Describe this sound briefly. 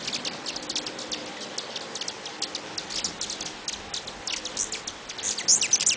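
A swarm of hummingbirds, rufous hummingbirds among them, chattering around a feeder.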